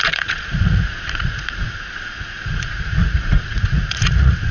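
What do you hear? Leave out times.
Storm wind and heavy seas heard from a ship's deck, with the wind buffeting the microphone in irregular gusts.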